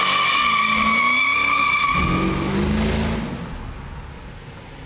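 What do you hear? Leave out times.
A bench buffer runs with a steady hum.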